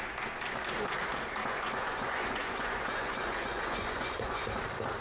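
Congregation applauding in a church sanctuary, many hands clapping steadily for several seconds.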